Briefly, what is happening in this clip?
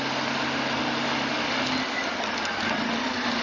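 Cat D9R crawler bulldozer's diesel engine running with a steady drone as its blade pushes stumps and brush.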